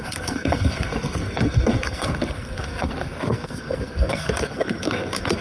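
Irregular small knocks, clicks and rustles of camping gear being handled and packed: a nested cook pot set in a mesh drawstring bag, then a plastic-wrapped pack.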